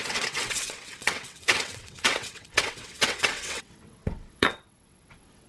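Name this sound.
glass mug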